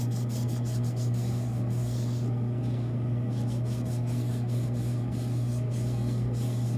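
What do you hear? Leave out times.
Fingertips rubbing chalk pastel into paper in quick, light, repeated strokes to smudge and blend the lines, with a couple of brief pauses. A steady low hum runs underneath.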